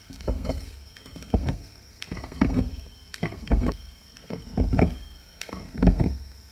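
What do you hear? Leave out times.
Wire whisk folding egg yolk into whipped egg whites in a glass bowl. A few light clicks of metal on glass come first.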